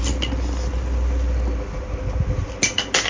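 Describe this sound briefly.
Light plastic clicks and taps, scattered and irregular, as a toy fishing rod, a small plastic net and plastic toy fish are handled. A faint steady hum runs underneath.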